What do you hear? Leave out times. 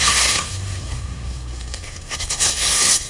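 Dry coconut leaflets being torn from their midribs by hand to free the broom sticks (eerkil). Three short tearing strokes.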